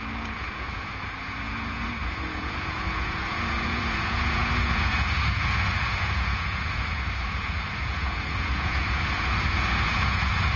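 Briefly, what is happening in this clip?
Honda Transalp's V-twin engine running under way, with wind noise on the action camera.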